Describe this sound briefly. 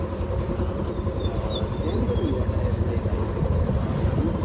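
Motorcycle running while riding, with engine and wind noise, picked up through a boAt Airdopes 411 ANC true-wireless earbud's microphone with noise cancellation on.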